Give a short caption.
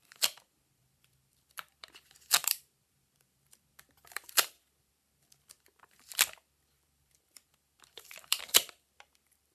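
Glossy slime squeezed by hand, with wet crackling squishes.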